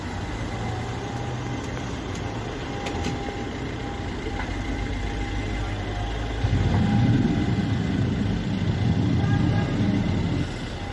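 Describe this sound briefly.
Large fire burning caravans, heard from a distance: a steady roaring rumble with a few sharp cracks.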